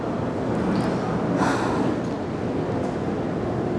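Steady background hiss of location ambience, with a person's short, breathy exhale a little under one and a half seconds in.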